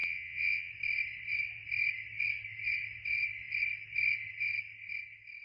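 A cricket chirping steadily, about two chirps a second, fading out near the end.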